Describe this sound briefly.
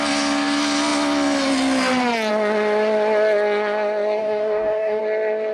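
Rally car engines at full throttle, the note sweeping up and falling back again and again with gear changes and lifts off the throttle, with tyre squeal.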